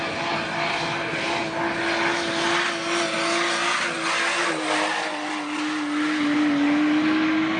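Holden Commodore engine held at steady high revs in a long burnout, the rear tyres spinning and screeching against the tarmac. The engine note sags a little about four and a half seconds in, then holds steady again.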